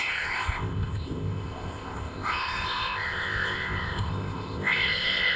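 A young domestic kitten meowing three times: a short meow at the start, then two long, drawn-out meows. These are the calls of a kitten crying for its absent mother.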